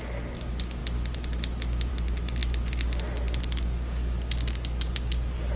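Metal chain bracelet with a heart charm handled close to the microphone: light, irregular clicks of the links moving against each other, coming thicker and louder about four and a half seconds in.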